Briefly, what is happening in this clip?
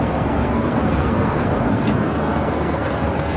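A motor vehicle's engine running steadily, a low rumble that carries on without a break.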